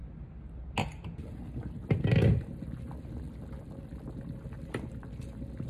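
A glass pot lid lifted off a steaming pot of soup and set down with a clatter on a glass-top stove, the clatter being the loudest sound, about two seconds in. The soup simmers underneath, with a few light clicks of metal tongs against the pot as the chicken is lifted out.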